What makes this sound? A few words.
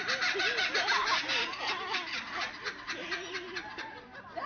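kookaburra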